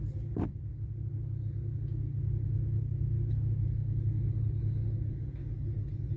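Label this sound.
cat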